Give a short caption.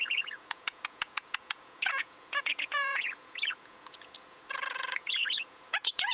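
Budgerigar chattering: a rapid stream of short chirps, clicks and warbles, mixed with mimicked human phrases such as "I love you".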